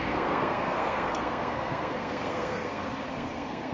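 Boeing 737-800's CFM56-7B jet engines at takeoff thrust during the takeoff roll, heard from a distance as a steady rushing noise that is loudest about half a second in and eases slightly after. A few low wind bumps on the microphone come near the end.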